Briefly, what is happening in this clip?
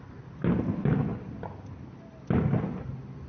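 Distant aerial firework shells bursting.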